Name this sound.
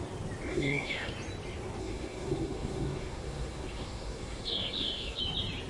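songbirds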